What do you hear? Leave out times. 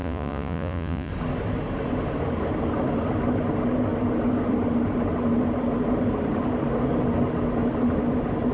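Running noise of a class 471 electric multiple unit.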